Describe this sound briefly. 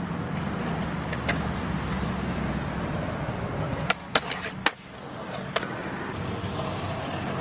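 Skateboard wheels rolling steadily on smooth concrete, broken by a dozen or so sharp clacks of the board popping and landing.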